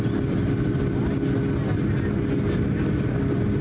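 Airliner's turbofan engines at high thrust on the takeoff run, heard inside the cabin: a loud, steady rumble with a held hum and a fainter higher whine at constant pitch.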